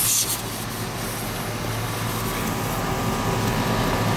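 A short sharp hiss of air at a tyre valve that cuts off under half a second in, over the steady low hum of idling Hummer engines, which grows slightly louder toward the end.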